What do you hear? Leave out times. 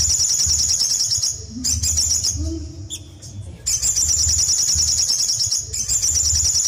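Male olive-backed sunbird singing.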